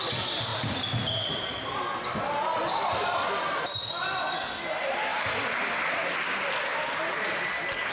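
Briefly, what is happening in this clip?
Basketball game sound in a large echoing gym: crowd voices and shouts, a basketball bouncing on the hardwood, and many short sneaker squeaks.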